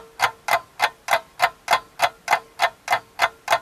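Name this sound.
ticking sound effect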